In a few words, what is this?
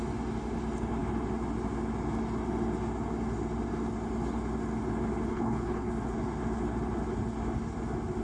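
engine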